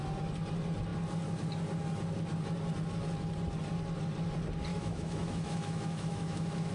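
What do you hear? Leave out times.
Tractor engine running at a steady, unchanging drone while pulling an in-line ripper through the ground.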